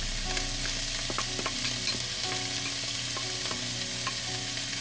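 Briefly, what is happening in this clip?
Chopped onions sizzling in hot olive oil in a stainless steel pan. The sizzle starts suddenly as the onions go in, and a wooden spoon stirring them makes scattered light clicks against the pan.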